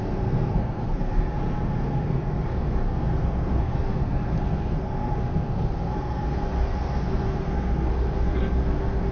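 Steady drone inside a lorry's cab at motorway speed: diesel engine, tyre and wind noise, with a steady hum running through it.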